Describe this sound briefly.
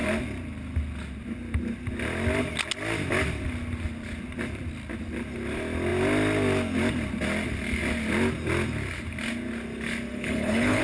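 Utility ATV engine under hard riding, the revs climbing and dropping again and again as the throttle is worked along a rough trail.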